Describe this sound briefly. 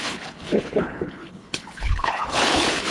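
Handling noise in a small wooden boat: water sloshing, a few knocks.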